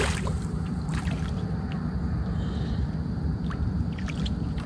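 Water gurgling against a small boat's hull over a steady low rumble, with a short noisy burst right at the start and scattered faint clicks.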